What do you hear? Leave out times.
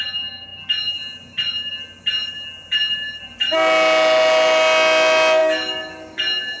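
Tri-Rail BL36PH diesel locomotive arriving at a station platform.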